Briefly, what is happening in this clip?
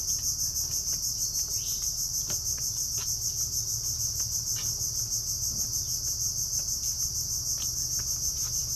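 A steady, high-pitched chorus of insects, unbroken throughout, with a few short bird chirps scattered through it.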